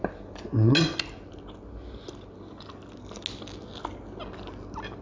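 Close-up eating of roasted chicken by hand: chewing and biting with crunchy bites and scattered sharp mouth clicks, the sharpest about three and a half seconds in. About a second in, a short voiced sound from the eater rises in pitch.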